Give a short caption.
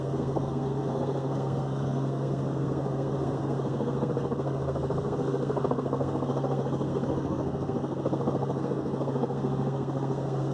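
Helicopter engine and rotor heard from inside the cabin: a steady drone with a strong low hum, unchanging through the approach to land.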